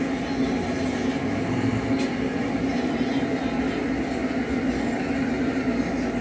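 A steady low hum with one constant tone.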